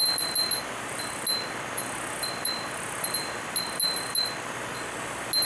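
Glass furin (Japanese wind bell) tinkling as its clapper strikes the rim irregularly, often several times a second in little clusters. Each strike is a bright, high ping that rings briefly and fades.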